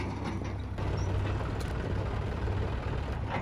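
Diesel engines of a JCB 3DX backhoe loader and a John Deere tractor running as the machines drive slowly over gravel, a steady low rumble.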